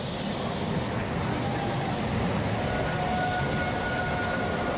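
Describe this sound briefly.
InterCity 125 high-speed diesel train running through a station, its power car and coaches rumbling steadily past, with repeated hissing bursts.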